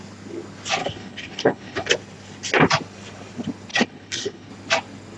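Red embossing powder being tipped off a folded sheet of paper back into its small pot: faint, scattered paper rustles and light ticks of grains.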